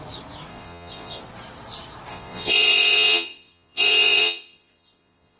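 Car horn honking twice, about two and a half seconds in: two toots of under a second each, with a short gap between them.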